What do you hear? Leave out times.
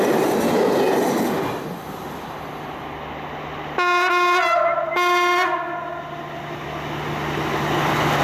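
Passenger coaches rolling past on the rails.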